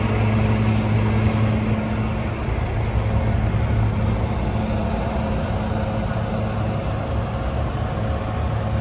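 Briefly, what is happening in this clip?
Volvo FM 300 garbage truck's diesel engine idling steadily with a low, even hum that grows louder and softer by turns.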